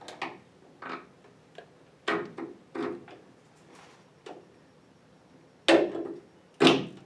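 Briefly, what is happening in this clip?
Short knocks and clicks of a chrome tail light bezel being handled and pressed into place against the lens and tail panel of a 1968 Mustang.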